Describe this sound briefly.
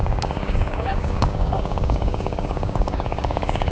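A helicopter flying nearby.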